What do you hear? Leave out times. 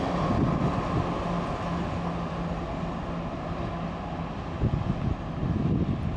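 MÁV M41 'Csörgő' diesel-hydraulic locomotive running with a passenger train past.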